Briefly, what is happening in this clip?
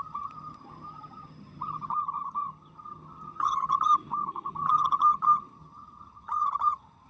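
Zebra dove cooing.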